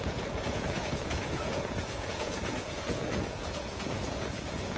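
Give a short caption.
Vietnam Railways SE9 passenger train running steadily on the North–South line: a continuous rumble of wheels on rails, with a constant scatter of knocks and rattles from the track and carriage.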